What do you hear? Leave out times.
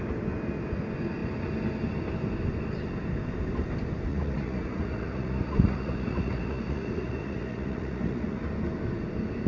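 CR400AF high-speed electric trainset rolling past on the depot track: a steady rumble of wheels on rail.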